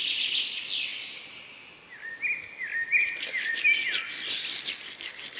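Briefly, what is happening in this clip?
A toothbrush scrubbing teeth.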